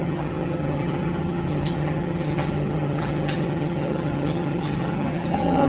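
Steady low mechanical hum made of several constant tones, the background drone of a large store's machinery, with a brief voice-like sound just before the end.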